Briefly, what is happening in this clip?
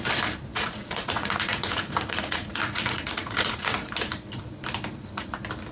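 Clear plastic bag crinkling and rustling as it is handled and opened: a quick, irregular run of crackles.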